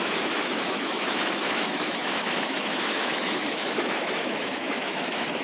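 Steady rush of a stream cascading over rocks at a waterfall, an even hiss of flowing water.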